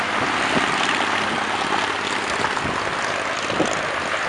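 Four GEnx-2B jet engines of a Boeing 747-8 on final approach, heard from afar as a steady rushing noise, with wind buffeting the microphone in a few short thumps.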